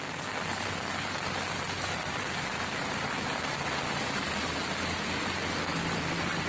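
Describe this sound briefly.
Heavy rain falling steadily, an even dense hiss of drops.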